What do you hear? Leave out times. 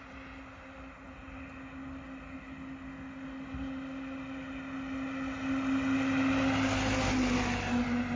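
Diesel goods trucks driving past on a highway, one after another.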